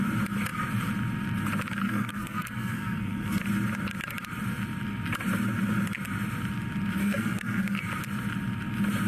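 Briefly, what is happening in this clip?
CNC machining center drilling steel with a half-inch Kennametal HPX drill at 130 inches per minute under flood coolant, hole after hole.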